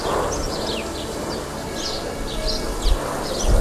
Derech HaTatspit, Jerusalem, Israel - monastery backyard before summer sunset
The birds get ready for a summer sunset, the insects as well, the youth orchestra is preparing for the evening concert and the gardener hosing the orchard trees.